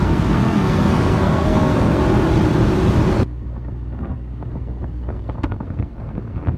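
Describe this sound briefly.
A motorcycle engine idling steadily.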